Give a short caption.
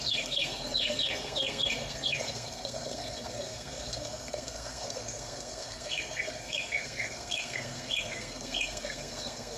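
Several runs of quick, high bird chirps over a steady trickle of running water.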